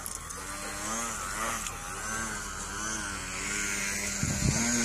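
Radio-controlled airplane's motor and propeller buzzing as it flies low overhead, its pitch wavering up and down repeatedly with throttle and passes.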